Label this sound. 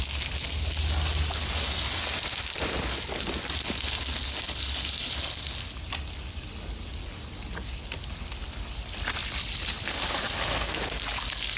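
hose water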